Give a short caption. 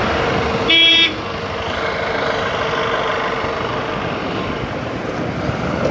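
Steady road and engine noise from a motorcycle on the move.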